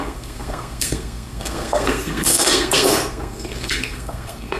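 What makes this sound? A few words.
eating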